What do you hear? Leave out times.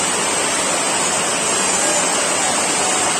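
Steady rushing hiss of a large indoor hall's background noise, level and unchanging, with no distinct knocks or shouts standing out.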